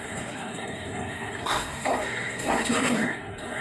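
Steel spoon stirring thick gravy in a metal cooking pot, with one sharp clink of the spoon against the pot about one and a half seconds in, followed by a few softer knocks and scrapes.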